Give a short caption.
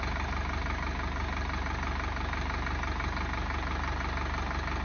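Indo Farm 3065 DI tractor's diesel engine running steadily at low revs while the tractor creeps forward in its slowest gear, with both low ranges engaged.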